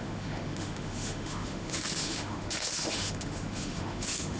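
Sheets of white paper rustling and crinkling as they are handled, in a few short bursts, the loudest about two and a half seconds in.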